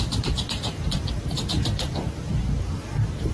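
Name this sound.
kitten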